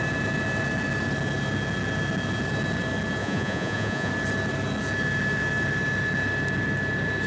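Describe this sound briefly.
Bell 206 helicopter cabin noise in flight: the turbine's steady high whine over a constant rush of engine and rotor noise.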